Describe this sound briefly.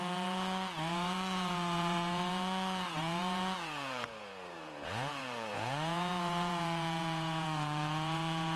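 Stihl MS660 two-stroke chainsaw held at full throttle while cutting into the base of a large chestnut oak.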